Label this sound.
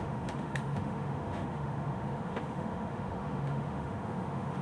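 room tone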